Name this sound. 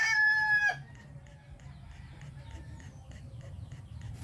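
rooster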